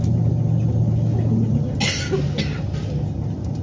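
Scania OmniLink city bus engine idling steadily, heard from inside the cabin. About two seconds in, a short sharp burst of noise rises over the hum and fades within about half a second.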